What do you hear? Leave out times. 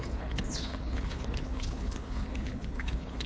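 Cats eating wet food from a plate: a steady run of small, quick wet clicks and smacks of chewing and licking.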